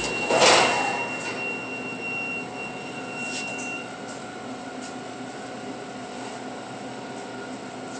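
Roll-in rack oven's stainless-steel door unlatched and swung open with a loud clunk about half a second in, followed by the steady hum of the oven and exhaust hood fans.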